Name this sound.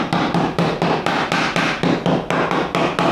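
jigsaw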